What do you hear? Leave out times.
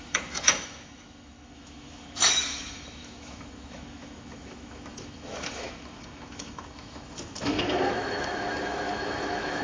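Sharp metal clinks and knocks from handling the tool post of a geared-head lathe.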